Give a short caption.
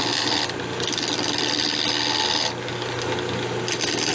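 Wood lathe running while a gouge cuts a spinning cocobolo blank to true it up.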